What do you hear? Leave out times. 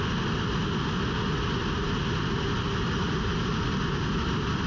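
Steady drone of a jump plane's engine and airflow at the open door.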